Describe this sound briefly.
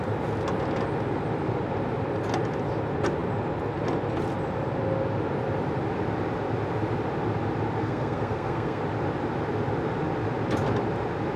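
Diesel engine of a tracked log loader with a grapple, running steadily while it lifts and stacks log rounds, with a few sharp knocks of wood being gripped and set down.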